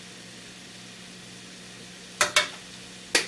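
Sliced onions frying steadily in a pan. Two quick pairs of sharp clicks, then one more near the end, as plastic spice containers are handled.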